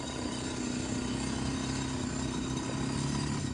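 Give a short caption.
Old Honda four-wheel-drive ATV's single-cylinder four-stroke engine running at a steady speed while riding.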